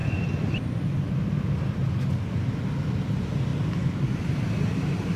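Steady low outdoor rumble with no clear events, with a brief high note about a quarter second in.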